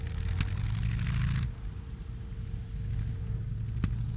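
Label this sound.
tank engine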